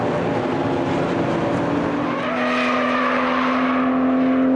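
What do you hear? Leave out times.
Race car engines running steadily.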